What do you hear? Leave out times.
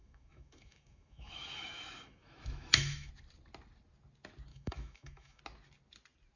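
Scattered small clicks and taps of Allen keys and screws on a Valken M17 paintball marker as the magwell screws are worked out, with a few short bursts of handling noise as the marker is turned in the hands.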